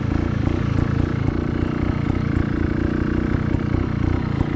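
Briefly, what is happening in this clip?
Sherco X-Ride 290's two-stroke single-cylinder engine running steadily while the bike is ridden.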